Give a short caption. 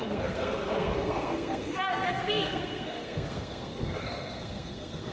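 Basketball bouncing on a hardwood gym floor during a youth game, each bounce a sharp thud that echoes around the large hall, over the chatter of players and spectators.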